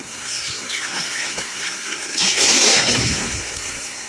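Sea water washing and trickling against shoreline rocks, with one louder wash about two and a half seconds in that lasts about a second.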